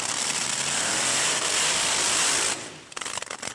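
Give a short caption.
Supercharged nitromethane Top Fuel dragster engines running loudly and steadily.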